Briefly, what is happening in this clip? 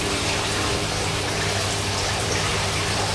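A thin stream of water from a tube trickling and splashing steadily into a basin of water, over a steady low hum.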